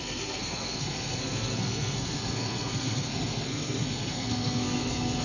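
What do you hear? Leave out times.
Saacke HGI 4 CNC hob sharpening machine running with a steady hissing hum and a faint steady whine, growing gradually louder, as it gets under way with its touch-probing cycle.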